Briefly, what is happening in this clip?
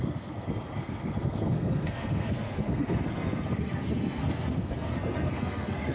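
Two KiwiRail diesel-electric locomotives, a DFM and a DC class, running light past close by: a heavy steady engine rumble with a thin high-pitched whine on top and some clicks from the wheels on the track.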